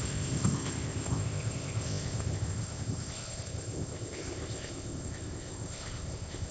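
Steady outdoor ambience: a continuous high-pitched insect drone over a low, even rumble.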